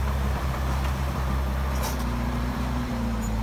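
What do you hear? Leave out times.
Heavy machinery's diesel engine running steadily under work.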